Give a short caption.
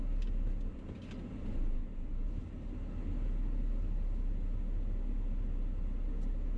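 Steady low rumble of a car driving slowly on a road, engine and tyre noise heard from inside the car, with a few brief ticks.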